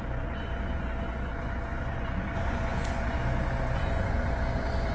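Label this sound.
fire engine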